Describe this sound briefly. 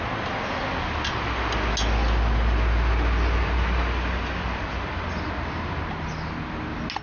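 Street traffic noise.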